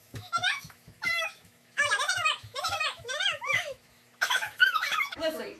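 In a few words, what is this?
laughter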